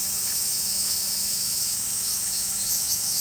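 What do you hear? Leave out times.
Cicadas droning in a steady high-pitched summer chorus.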